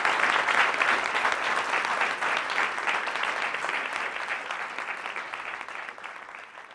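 Audience applauding, a dense patter of many hands clapping that fades away over the last few seconds.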